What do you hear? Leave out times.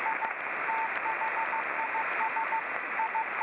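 Morse code (CW) beacon of the VO-52 amateur radio satellite heard through a Yaesu FT-817 receiver.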